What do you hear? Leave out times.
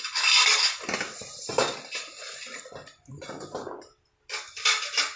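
Short steel playpen-frame tubes clattering and clinking against one another as they are taken out of a cardboard box. The clatter comes in several bouts.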